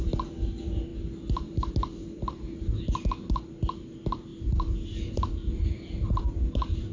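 Typing on a tablet's touchscreen keyboard: short, irregular key-tap clicks, two or three a second, each with a faint tick of tone, over a steady low hum.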